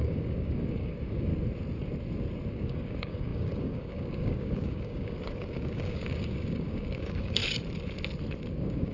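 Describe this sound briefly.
A bicycle rolling along a paved road, heard mostly as wind rushing over the point-of-view camera's microphone.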